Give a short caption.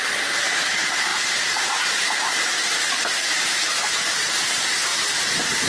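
Kielbasa sausages and sauerkraut sizzling on a large round frying pan, a steady hiss, with a few light clicks of metal tongs.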